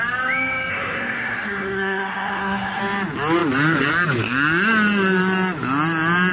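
Radio-controlled speedboat's motor running hard as the boat speeds across the water. Its pitch rises, holds, then falls, followed by several quick rises and falls as the throttle is worked.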